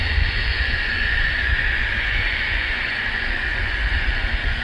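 Avro RJ100's four Lycoming LF507 turbofans with a steady high whine at the start of the take-off, over a gusty low rumble of wind on the microphone.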